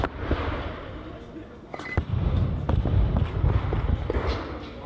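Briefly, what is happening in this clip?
Barbells and bumper plates knocking and clanging on lifting platforms around a busy weightlifting training hall, with several sharp impacts at irregular moments over the hall's murmur of voices.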